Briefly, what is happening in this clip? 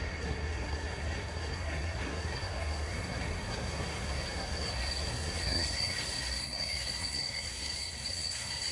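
Freight cars rolling past on a curve with a steady low rumble.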